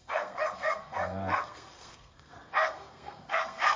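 A dog barking: a quick run of barks in the first second and a half, then a few single barks near the end.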